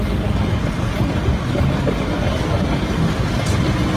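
Low, steady rumble with faint voices in the background.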